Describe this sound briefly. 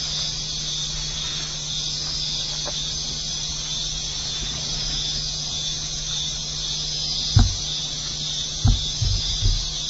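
Steady, high-pitched pulsing chorus of night insects.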